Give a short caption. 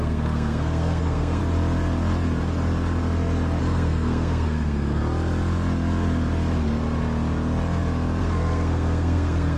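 Can-Am ATV engine running steadily at about 5,000 rpm under load, heard from the rider's seat.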